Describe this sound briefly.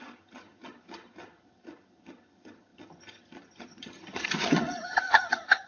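Canon inkjet printer printing a page: short mechanical clicks and whirs as the print head and paper feed step along.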